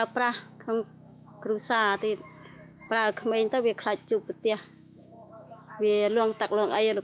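A woman speaking in an interview, over a steady high-pitched chorus of insects.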